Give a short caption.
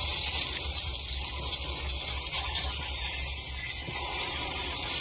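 Garden hose spray nozzle jetting water into a small plastic turtle tank, filling it.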